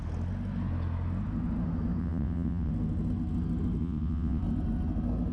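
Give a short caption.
Hot-rodded 1930 Ford Model A coupe driving, its engine running with a steady low drone whose pitch shifts a couple of times.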